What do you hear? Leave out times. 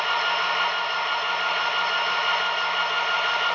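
Tsunami 2 sound decoder in an HO-scale Athearn Genesis SD60M playing the diesel prime mover sound, running steadily at low throttle through the model's small onboard speaker as the locomotive creeps along at speed step 1.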